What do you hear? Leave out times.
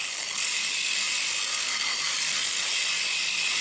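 A turning gouge cutting into a spinning wood blank on a lathe, a steady loud hiss of shavings being peeled off.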